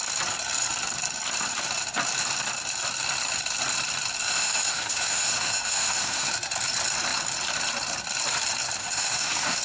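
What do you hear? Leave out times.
Manual chain hoist being hauled hand over hand to lift a heavy timber beam: the hand chain rattles through the block and the hoist clicks fast and steadily as it ratchets.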